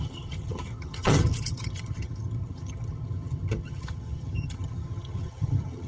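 A car door slams shut about a second in, followed by keys jangling and faint clicks, with a short high beep near the middle.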